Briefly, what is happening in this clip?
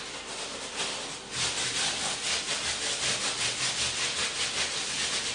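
Brisk hand scrubbing of a bathtub floor and its textured rubber bath mat: a rasping, rhythmic scrape of quick, even back-and-forth strokes.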